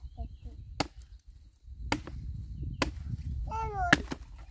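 A hand blade chopping into a firewood log, four sharp strikes about a second apart, the last one the loudest. A small child's voice comes in near the end.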